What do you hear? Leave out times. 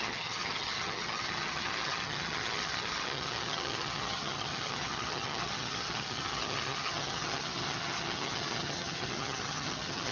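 Several 270cc micro sprint cars racing on a dirt oval, their small high-revving engines rising and falling in pitch as they pass and lift off for the turns.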